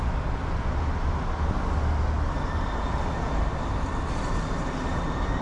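Road traffic on a wide city avenue: a steady rush of cars and trucks driving past.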